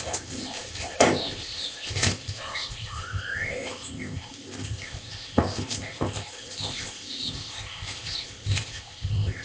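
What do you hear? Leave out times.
Scattered rustles and small clicks of medical supplies being handled: a plastic kit box, packaging and a syringe being readied.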